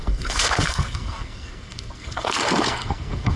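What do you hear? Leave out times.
Splashing water as a hooked fish is played and netted beside a paddleboard.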